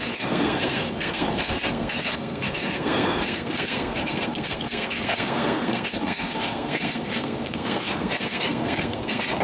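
Marker pen writing on a sheet of paper on a desk: a quick run of short scratchy strokes.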